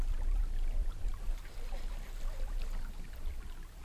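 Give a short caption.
Wind buffeting the microphone in an uneven low rumble, with river water trickling and lapping along the boat's hull.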